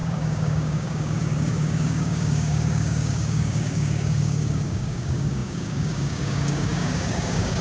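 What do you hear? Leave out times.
Steady low drone of a running engine, with an even hiss above it.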